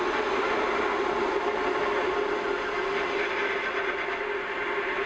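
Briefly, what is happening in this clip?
Sounding-rocket launch heard from a camera mounted on the rocket body.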